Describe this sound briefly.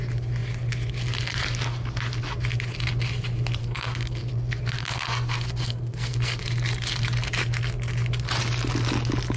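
Clear plastic packaging bags crinkling and rustling in irregular bursts as items are handled and unwrapped, over a steady low hum.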